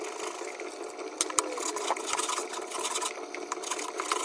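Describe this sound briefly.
Hand scraper scraping heat-softened glue and paint off an old wooden wagon slat in short, uneven strokes, over a faint steady hum.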